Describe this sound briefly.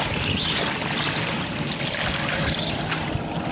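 Small waves lapping and sloshing against shoreline rocks: a steady watery wash with scattered light clicks and splashes.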